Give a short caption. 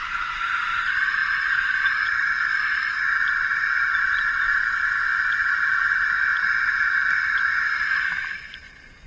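Pool water sloshing with a steady watery hiss, heard from a camera at the waterline.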